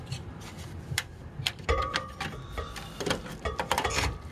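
A SCSI hard drive in its carrier being worked back into the drive bay of a Dell PowerEdge 2300 server: a run of sharp clicks and knocks of the carrier against the metal bay, with scraping and short squeals as it slides on its rails in the second half.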